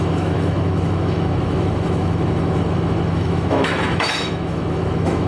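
A fishing trawler's engine drones steadily while steel wire rope is handled on deck, with light metallic clinks and a louder ringing metal clatter about four seconds in.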